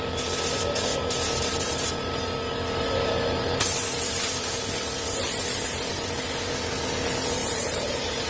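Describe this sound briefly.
Gravity-feed paint spray gun hissing with compressed air.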